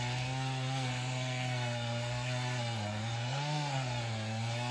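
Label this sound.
chainsaw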